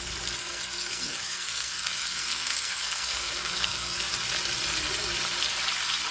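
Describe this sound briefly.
Thin-sliced marinated beef sizzling in hot oil in a wok with onions as more meat is added, a steady frying hiss that grows a little louder as the pan fills. A couple of sharp clicks stand out above it.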